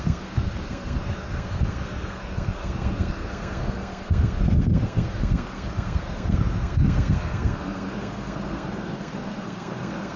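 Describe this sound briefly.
Steady high-pitched drone of insects such as crickets or cicadas, with a few low rumbling bursts.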